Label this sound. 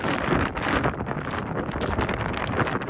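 wind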